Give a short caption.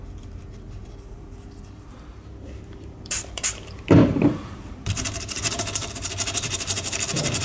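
A few sharp clicks and a knock.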